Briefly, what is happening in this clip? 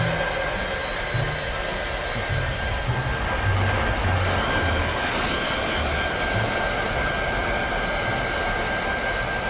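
Handheld pet hair dryer running steadily on a cat's coat: rushing air with a thin, high motor whine.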